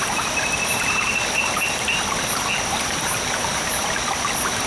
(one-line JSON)
{"title": "種瓜路50號, 埔里鎮桃米里 - Frogs and water sound", "date": "2016-07-14 00:29:00", "description": "Frogs and water sound\nZoom H2n MS+ XY", "latitude": "23.95", "longitude": "120.91", "altitude": "546", "timezone": "Asia/Taipei"}